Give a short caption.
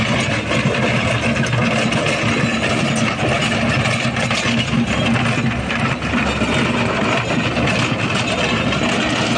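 Mahindra 475 DI Sarpanch tractor's diesel engine running steadily under load, driving a Shaktiman rotavator that tills dry soil.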